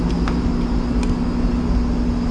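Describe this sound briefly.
Steady mechanical drone of restaurant kitchen equipment: a low rumble with two steady hum tones.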